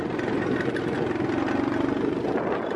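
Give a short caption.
ATV (four-wheeler) engine running steadily while riding across a field.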